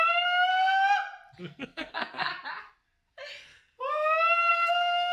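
A man sings a loud, sustained high note straight into a crystal wine glass held at his mouth, trying to hit the glass's resonant frequency and shatter it. The note slides up at the start and is then held, twice, with a burst of laughter between the two tries.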